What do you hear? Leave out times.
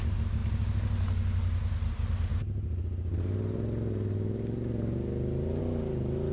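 Honda Talon 1000 side-by-side's parallel-twin engine running as it drives the trail.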